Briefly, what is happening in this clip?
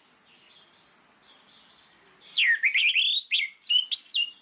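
Orange-headed thrush singing.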